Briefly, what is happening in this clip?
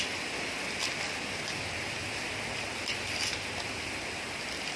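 Fingers peeling the rind off a sweet orange: scattered small snaps and tearing crackles over a steady faint hiss.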